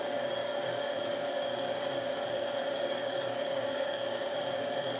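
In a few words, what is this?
metal lathe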